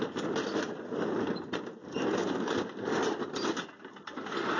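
Close rustling and rattling of things being handled against the microphone, with many scattered clicks.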